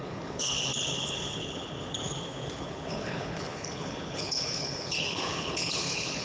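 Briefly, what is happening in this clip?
Badminton rallies: irregular sharp cracks of rackets hitting the shuttlecock.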